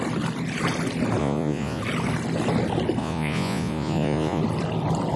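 Distant light aircraft's propeller engine running with a steady drone, mixed with wind buffeting the microphone.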